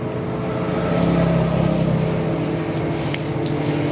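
A motor vehicle engine running close by with a steady hum, growing louder about a second in.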